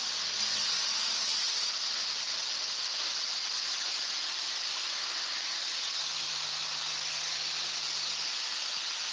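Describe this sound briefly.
Hair dryer with a diffuser attachment blowing a steady loud hiss of air.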